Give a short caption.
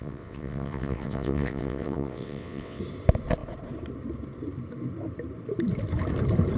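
Muffled underwater bubbling and rushing of scuba divers' exhaled air streaming from their regulators.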